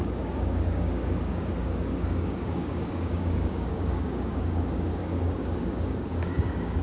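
A steady low rumble of outdoor ambience, with a faint click about six and a half seconds in.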